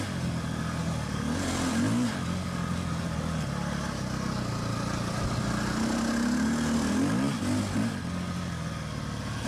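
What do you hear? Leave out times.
KTM enduro dirt bike engine under riding load on a dirt trail, revving up and backing off over and over.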